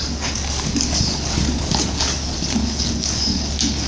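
Hoofbeats of a KWPN (Dutch warmblood) gelding cantering on indoor-arena sand footing, an irregular run of strokes over a steady low hum.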